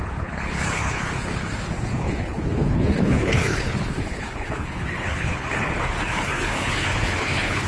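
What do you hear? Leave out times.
A steady low engine hum under outdoor noise, with a few brief rushes of wind or handling noise on the microphone.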